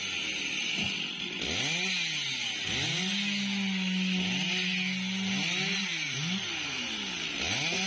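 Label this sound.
chainsaw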